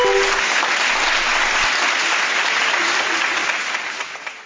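Audience applauding, steady clapping that fades out near the end.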